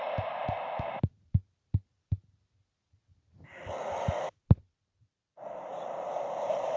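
Noise of a passing train with low thumps about three times a second, cut off abruptly after about a second. After a gap of silence broken by a few more thumps and a click, steady outdoor noise returns near the end.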